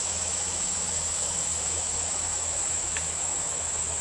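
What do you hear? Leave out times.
Insects calling in one unbroken high-pitched drone over the steady rush of a small mountain stream.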